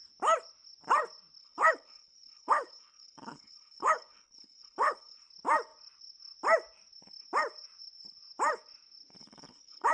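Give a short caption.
Chihuahua barking.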